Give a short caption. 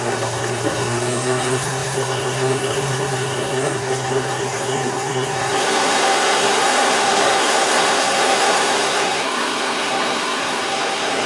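Small electric kitchen appliance motor running steadily.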